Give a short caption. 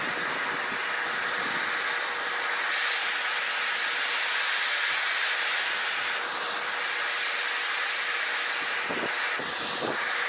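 Hair dryer blowing at close range on a calculator: a steady rushing of air with a faint hum.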